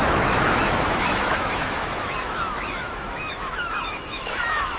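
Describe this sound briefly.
Background ambience of a flock of birds calling without pause, many short honking calls overlapping.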